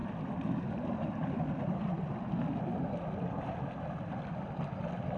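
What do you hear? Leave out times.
Water welling up under pressure from underground into shallow floodwater, a steady churning rush. The onlooker takes the source for a leaking city water line at its shut-off valve.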